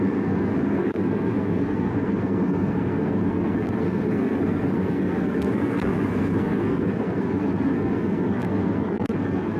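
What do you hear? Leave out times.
Steady in-cabin road noise of a car cruising on a highway: a low, even rumble of tyres and engine drone.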